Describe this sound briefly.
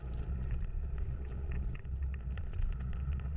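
Motor vehicle engine running at road speed with wind rushing over the microphone.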